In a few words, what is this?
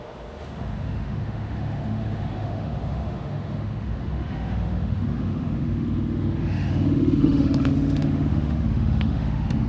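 vehicle engine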